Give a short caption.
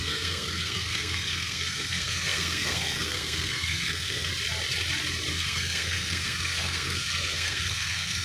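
Tractor-driven wheat thresher running steadily: a continuous rushing noise from the threshing machine over the steady low hum of the Belarus tractor's diesel engine that powers it.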